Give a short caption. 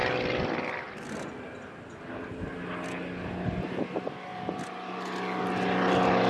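Pilatus P-3 trainer's piston engine and propeller running through a display pass, the pitch sliding up and down as it passes.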